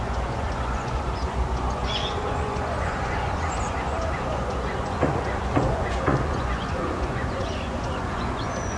Soundscapes > Nature
Morning ambience with some traffic and framing of thr new house on top of the hill 07/20/2023
coutryside, farm, morning